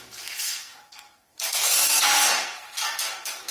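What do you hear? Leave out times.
Cordless drill-driver running in repeated short bursts against the steel mounting plate of a split air conditioner's indoor unit, fixing the plate to the wall, with clicks and knocks between the bursts.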